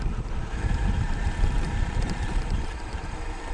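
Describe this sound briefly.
Traxxas X-Maxx electric RC monster truck driving off, heard from on board: its motor whine rises in pitch with each burst of throttle over a steady rumble of tyres and jolts on grass and dirt.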